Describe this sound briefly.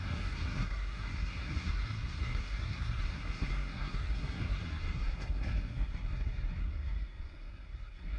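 Ducati Multistrada V-twin motorcycle riding along, the engine running under heavy wind rush on the on-bike camera's microphone.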